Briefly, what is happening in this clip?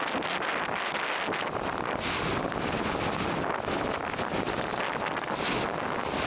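Strong wind blowing across the microphone, a loud, continuous rushing that rises and falls a little with the gusts.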